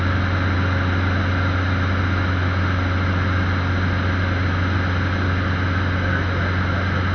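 Cessna 150's four-cylinder Continental O-200 engine and propeller running steadily in flight, heard from inside the cabin as an even, unchanging drone.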